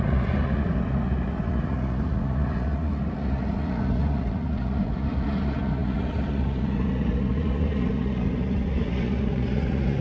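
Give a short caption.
Police helicopter circling overhead.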